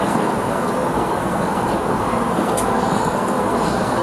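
Steady running noise of a commuter train heard from inside the carriage: the even rumble of the car and its wheels on the rails.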